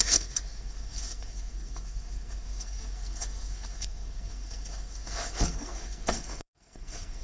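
Scattered light taps, knocks and rustles of vinyl-covered interior wall panels being handled and fitted in a truck cab, over a steady low hum; the sound cuts out for a moment near the end.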